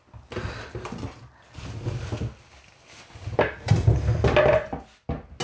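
Handling sounds at a kitchen sink: a plastic shopping bag rustling and things being knocked and set down, in several irregular bursts.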